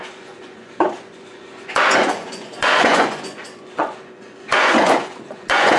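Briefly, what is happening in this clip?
Blows struck with a wooden block against the seized, salt-corroded cylinder of a Rotax 587 two-stroke jet ski engine to knock it off the crankcase: a quick run of about five sharp knocks.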